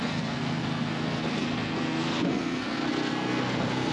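Outboard motor pushing an inflatable boat at speed: a steady engine drone over the rush of water and wind.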